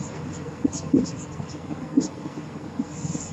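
Whiteboard marker writing on a whiteboard: faint, light scratchy strokes and ticks, ending with a longer stroke as a line is drawn underneath.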